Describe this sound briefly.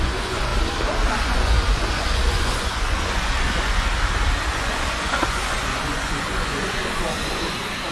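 Outdoor town ambience.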